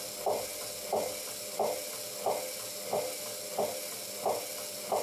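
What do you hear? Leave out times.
Hoover DYN9144D3X washing machine on an intermediate spin.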